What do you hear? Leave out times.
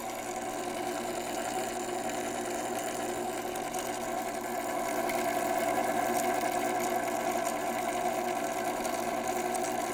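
Electric motor and gear train of a vintage New Haven Westinghouse self-starting electric chime clock, running with a steady mechanical hum that grows gradually louder.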